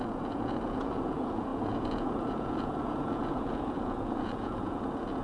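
Steady road and engine noise of a car driving at highway speed, heard from inside its cabin.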